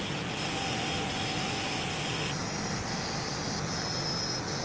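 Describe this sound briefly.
CO2 laser engraving machine running as it engraves leather: a steady mechanical whir.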